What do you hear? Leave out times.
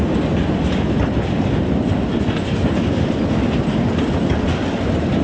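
Narrow-gauge peat railway train of steel tipper wagons rolling past, the wheels clattering on the rails in a steady, loud rumble.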